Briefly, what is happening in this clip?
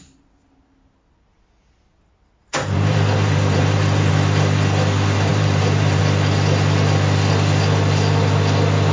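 Boxford AUD lathe's electric motor and spindle running in reverse.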